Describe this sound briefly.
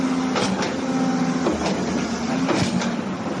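CAT 320C hydraulic excavator working hard.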